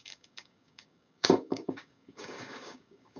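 Knife cutting into a vacuum-sealed plastic bag: small crinkles and clicks, a sharp snap about a second in, then a short scratchy rasp as the plastic is slit.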